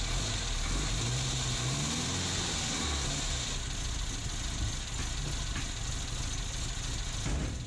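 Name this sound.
car engine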